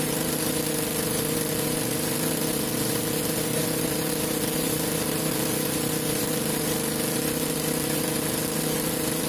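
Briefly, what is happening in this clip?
Generator engine running steadily, powering the boat's fishing light, a constant loud drone with no change in speed.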